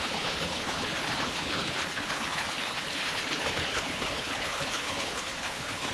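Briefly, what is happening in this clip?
Model trains running round a model railway layout.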